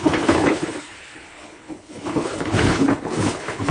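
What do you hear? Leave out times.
Inflatable PVC toucan swim ring being squeezed and folded to deflate it: the vinyl rubs and squeaks in irregular bursts, with stretches of air hissing out.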